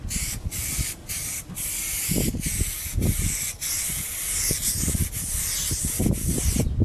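Aerosol spray can of white primer hissing in a string of short sprays with brief breaks between them, coating a flexible plastic motorcycle fairing. The nozzle is not spraying out clean, spitting dots of primer, with low rumbles underneath.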